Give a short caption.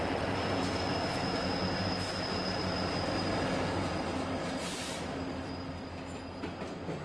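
BNSF coal train's hopper cars rolling past with wheels clattering over the rail joints.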